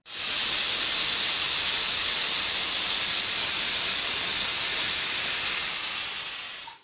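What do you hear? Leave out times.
Aluminium pressure cooker venting steam.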